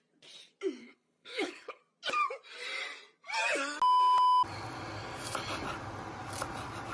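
A man's voice in short groaning, gasping utterances, then a single steady high beep about half a second long, about four seconds in. After that comes a steady low hum of room noise with a few sharp knife taps on a wooden cutting board.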